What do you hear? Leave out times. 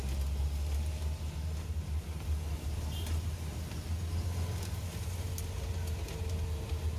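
Maruti Suzuki Gypsy King driving on wet streets, heard from inside the cabin: a steady low rumble of engine and road noise.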